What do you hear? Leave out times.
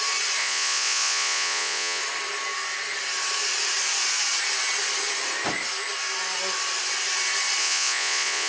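Numatic Henry Quick cordless stick vacuum running on full power with its brush-roll floor head on carpet.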